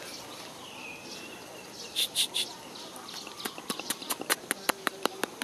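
Plastic shade netting rustling and crackling as a small monkey climbs onto it: three short rustles near the middle, then a quick, irregular run of sharp clicks. A single high falling chirp sounds less than a second in.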